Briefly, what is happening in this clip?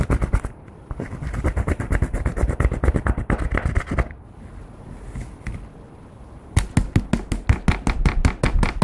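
Pressed eyeshadow being crushed and scraped out of a plastic palette with a plastic tool: gritty scratching and clicking.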